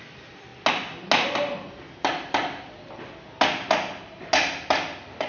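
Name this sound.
metal tapping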